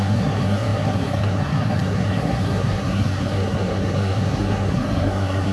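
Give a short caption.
Komatsu PC200 excavator's diesel engine running with a steady low drone, easing off and building back up a couple of times as it works.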